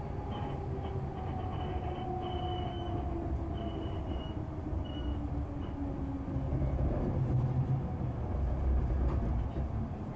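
Kintetsu 6020 series electric train running, heard from inside the car: its motor whine falls steadily in pitch as the train slows. Short high squeals come in the first half, and a louder low rumble comes near the end.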